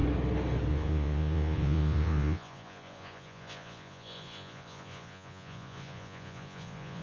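A loud low rumble with a steady hum cuts off abruptly nearly two and a half seconds in. After it, a tomato broth with milkfish and egg bubbles at a boil in a wok, a quieter steady simmering hiss with faint pops.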